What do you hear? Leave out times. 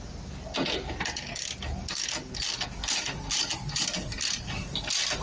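Socket ratchet wrench clicking in steady runs as it turns a brake caliper bolt.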